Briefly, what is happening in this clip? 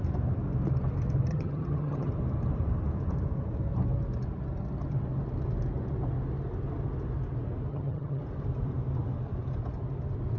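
Road noise inside a car cabin at highway speed: a steady low rumble of tyres and engine.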